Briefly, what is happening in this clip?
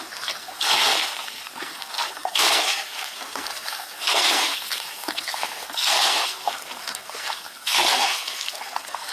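Muddy ditch water being bailed with a plastic bucket.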